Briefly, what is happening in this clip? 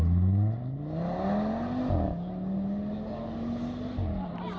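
Audi TT rally car accelerating hard out of a junction.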